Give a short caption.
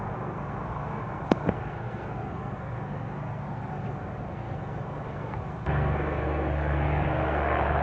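Helicopter in flight at a distance: a steady drone with a low hum.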